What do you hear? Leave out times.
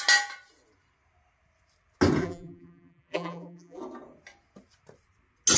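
Irregular metal clanks and knocks from the steel chassis pan and its stand being handled, each ringing briefly.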